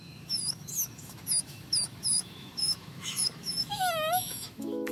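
A small, frightened stray puppy crying: a rapid series of short, very high-pitched squeaky cries, about two a second, then a longer wavering whine about four seconds in.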